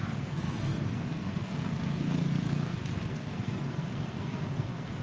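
Low, steady rumble of motor-vehicle traffic, swelling a little about one and a half seconds in.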